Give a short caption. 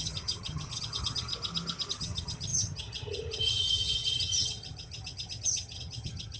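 Fledgling songbirds giving rapid, repeated high begging chirps.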